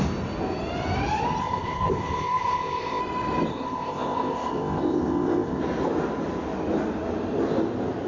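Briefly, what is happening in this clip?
R142A subway train pulling out of the station. A couple of knocks as the doors shut.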